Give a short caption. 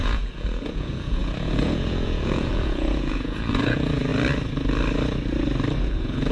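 Enduro dirt bike engine revving up and easing off over and over with the throttle as the bike is ridden over a dirt course, heard close-up from a camera mounted on the bike's front.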